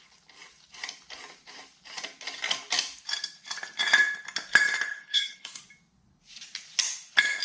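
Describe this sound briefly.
Hand tools and bolts clinking against the BMW N20 engine's cylinder head as it is taken apart: a run of light metallic clicks and clinks, some ringing.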